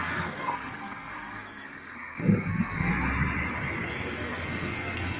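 Steady low rumble of a heavy diesel vehicle idling, under a rushing noise, with a single thump about two seconds in.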